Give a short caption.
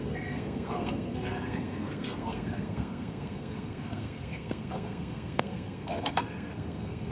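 Outdoor background of distant, indistinct voices over a steady low rumble.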